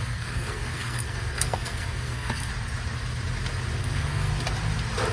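Heavy rain pouring outside, heard as a steady low rumble with a faint hiss and a few light ticks.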